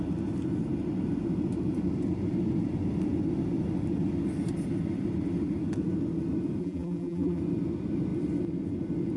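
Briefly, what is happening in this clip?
Steady cabin noise inside a Boeing 737-800 in flight, from a window seat over the wing: the mostly low-pitched, even rumble of its CFM56-7B turbofan engines and the air rushing past the fuselage.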